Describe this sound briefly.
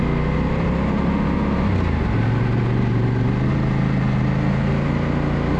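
Yamaha Ténéré 700 motorcycle's parallel-twin engine running while being ridden, its revs dipping and rising several times, over a steady rushing noise.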